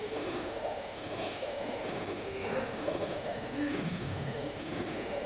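Crickets chirping: short high chirps about once a second over a continuous high-pitched trill.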